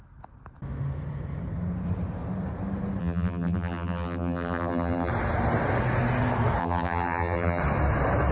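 Two quick clicks, then a steady vehicle rumble cuts in suddenly and grows gradually louder, with a heavy low rumble near the end.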